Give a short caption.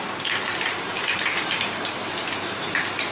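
Hot oil sizzling steadily in a shallow pan as malpua (sweet batter pancakes) fry.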